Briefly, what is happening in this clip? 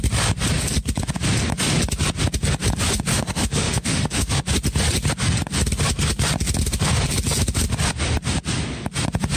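Fireworks barrage: rapid bangs and crackles running together almost without a break, loud throughout.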